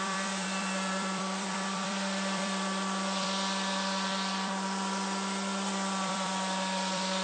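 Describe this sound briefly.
TOTAL TF1301826 electric finishing sander running steadily under load, its sanding pad scrubbing over an old painted wooden board: a constant hum with a hiss of sandpaper on wood.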